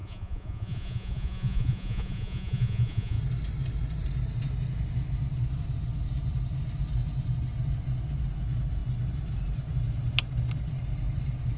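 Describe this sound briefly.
Steady low rumble of a Skoda Yeti heard from inside the cabin, with a couple of faint clicks.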